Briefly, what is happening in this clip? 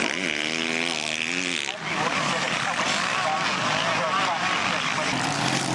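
Motocross bikes' engines buzzing and revving as they race past, the pitch rising and falling with the throttle over a steady din.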